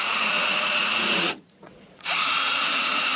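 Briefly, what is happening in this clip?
Power drill driving screws into a plastic shed panel.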